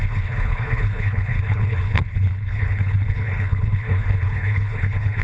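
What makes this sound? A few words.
engine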